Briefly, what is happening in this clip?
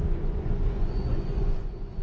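Interior of a 2015 Gillig Advantage transit bus under way: a steady engine and drivetrain drone with road rumble, its pitch shifting as the bus speeds up and slows, and a faint high whine that comes and goes.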